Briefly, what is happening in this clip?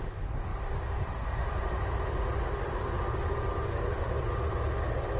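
Diesel-electric locomotive engine idling with a steady, deep rumble.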